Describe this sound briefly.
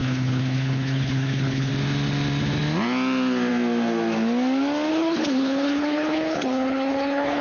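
Suzuki inline-four drag motorcycle idling at the starting line.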